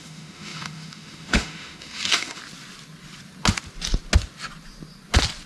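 Machete chopping into the husk of a green young coconut (buko) to open it: about half a dozen sharp whacks at uneven intervals, three or four of them in quick succession around the middle.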